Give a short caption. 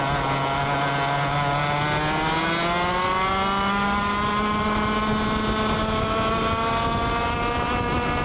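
Onboard sound of a 125cc two-stroke racing kart engine at race pace.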